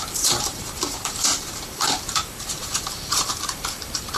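Cardboard Colgate toothpaste box being handled and opened by hand: scattered crinkles, taps and clicks, the sharpest about one and a half seconds in.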